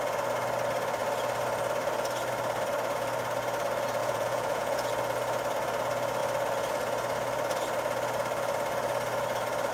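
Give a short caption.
Home-movie cine projector running: a steady motor whirr with the fast, even clatter of the film-advance mechanism.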